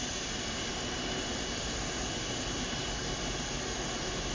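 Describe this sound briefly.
Steady jet whine and rumble from an Airbus A330 during pushback, with several high steady tones over a continuous roar.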